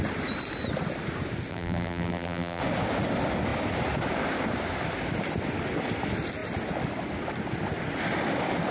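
Small waves breaking in the shallows and washing up a sandy beach: a steady rush of surf that swells near the start, again about two seconds in, and once more near the end.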